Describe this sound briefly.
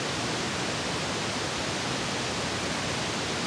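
Steady, even hiss like static, with no distinct sounds in it.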